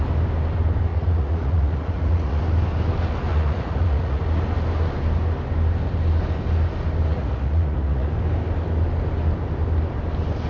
Small hill, Sound of the waves, Fishing boats in the distance
Zoom H2n MS +XY
Huxi Township, Penghu County, Taiwan, 21 October 2014